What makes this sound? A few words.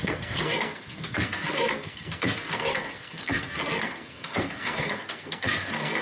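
stationary engine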